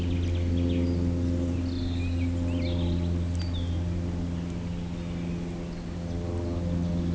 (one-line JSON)
{"title": "hoscheid, plane crossing valley - hoscheid, valley sound", "date": "2011-06-05 20:20:00", "description": "Walking uphill the forest path. Listening to the sound of the valley as a plane crosses the sky. Recorded in early spring in the early evening.\nHoscheid, Talklang\nDen Waldweg hinauf gehend. Auf das Geräusch des Tales lauschend, als ein Flugzeug am Himmel fliegt. Aufgenommen im frühen Frühling am frühen Abend.\nHoscheid, bruit de la vallée\nEn montant le chemin de forêt vers la colline. Écoutons le bruit de la vallée tandis qu’un avion traverse le ciel. Enregistré au début du printemps en début de soirée.\nProjekt - Klangraum Our - topographic field recordings, sound objects and social ambiences", "latitude": "49.95", "longitude": "6.06", "altitude": "323", "timezone": "Europe/Luxembourg"}